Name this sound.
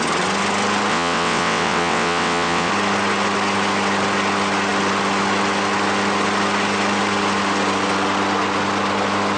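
lawn mower engine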